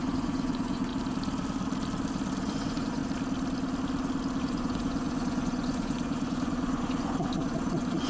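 Boat engine running steadily at low trolling speed: a continuous low hum with a fast, even pulse.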